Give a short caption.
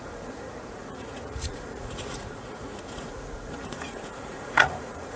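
A colony of honey bees buzzing in a steady hum.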